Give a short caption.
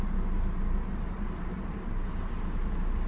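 Steady wind buffeting the microphone over the rush of sea water along a moving ship's hull, a deep uneven rumble with a hiss above it.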